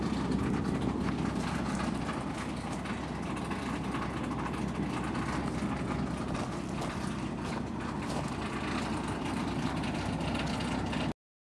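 Steady low rumble with a hiss over it from a producing gas well's wellhead equipment, unchanging until it cuts off abruptly near the end.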